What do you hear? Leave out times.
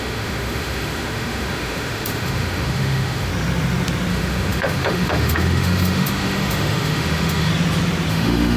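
Metal cupping spoon clinking against ceramic cups while the grounds are skimmed off brewed coffee: three quick clinks.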